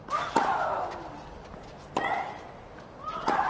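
Tennis rally: a racket strikes the ball three times, about every one and a quarter seconds. Each stroke comes with a player's grunt that falls in pitch.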